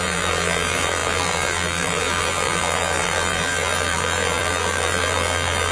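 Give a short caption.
Truck-mounted borewell drilling rig running steadily under load: a low drone from the engine and air compressor under a rapid, even chatter from the drilling.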